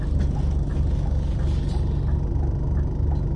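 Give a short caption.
Scania coach's engine idling, heard from inside the cabin as a steady low rumble.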